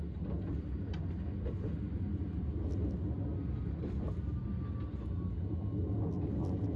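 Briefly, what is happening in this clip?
Hiroshima Electric Railway 1000 series Green mover LEX low-floor tram running along its line, heard from inside the car: a loud, steady low rumble with scattered clicks.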